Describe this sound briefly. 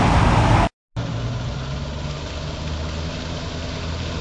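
Small Suzuki SJ-style 4x4 engines driving through deep muddy water. First an engine works hard with heavy sloshing and splashing. After a sudden cut, another engine runs at low, steady revs with a slowly wavering pitch, getting gradually louder as it wades closer.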